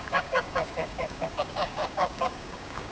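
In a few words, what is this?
duck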